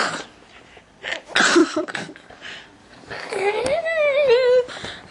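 A person's non-speech vocal noises close to the microphone: a few short, hissy puffs of breath, then a drawn-out, wavering voiced sound starting about three and a half seconds in.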